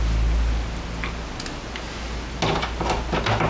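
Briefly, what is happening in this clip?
A sharp click.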